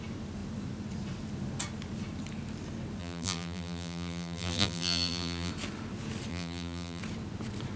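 A few sharp metal clicks and clinks as a turbo exhaust manifold flange is handled, the loudest about four and a half seconds in, followed by a short scraping rattle. A steady low hum runs underneath.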